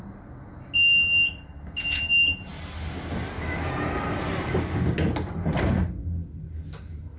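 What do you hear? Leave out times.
Two high warning beeps from the door of a GYSEV Stadler FLIRT electric train.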